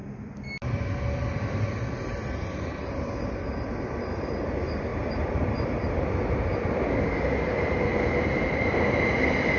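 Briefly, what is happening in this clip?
Electric trains at a station platform.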